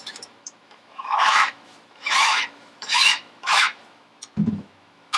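Four rasping strokes of something being rubbed or scraped by hand, each about half a second long, then a low thump and a short click near the end.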